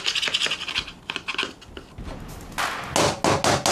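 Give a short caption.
Caked oily grime being scraped and scrubbed off a chainsaw's front handlebar with a rag, scratchy rubbing that ends in a quick run of about seven hard scrubbing strokes.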